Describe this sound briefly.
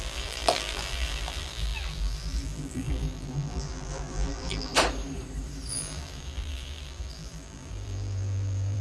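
Dark horror-film underscore.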